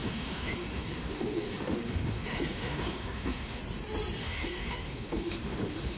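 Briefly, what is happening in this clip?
Open-top cars of a ballast train rolling past, a steady low rumble of wheels on rail with scattered clanks and knocks and brief wheel squeal.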